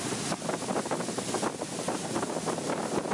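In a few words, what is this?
wind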